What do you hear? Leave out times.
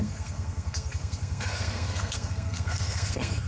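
Eating sounds as eggs are peeled and eaten by hand: scattered small clicks and crackles.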